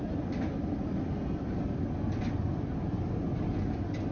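Steady low rumble at a street dosa stall, with a few short scrapes of a metal spatula on an iron dosa griddle as a dosa is lifted off.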